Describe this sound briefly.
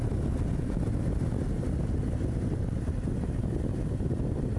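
Honda motorcycle with sidecar cruising on the open road: a steady engine drone mixed with a continuous rush of wind and road noise.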